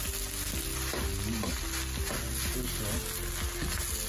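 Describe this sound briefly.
Garlic fried rice sizzling in a hot pan while a metal spoon stirs and scrapes it, with frequent short clicks of the spoon against the pan.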